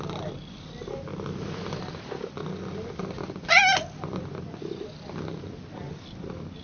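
A domestic cat purring steadily and faintly, with a brief warbling high-pitched tone about three and a half seconds in.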